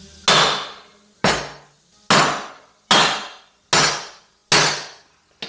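Sledgehammer pounding the top of a Grasshopper mower deck spindle shaft to drive it down and out through its pulley. There are six hard metal-on-metal blows about 0.8 seconds apart, each ringing briefly, then a couple of lighter knocks near the end.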